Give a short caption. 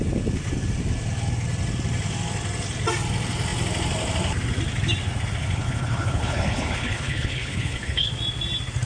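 An engine idling steadily.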